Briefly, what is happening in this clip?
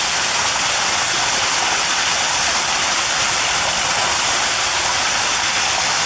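Small waterfall: thin streams of water falling and splashing down a wet rock face, making a steady hiss of falling water.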